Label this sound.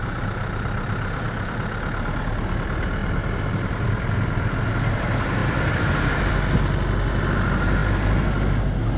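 vehicle engine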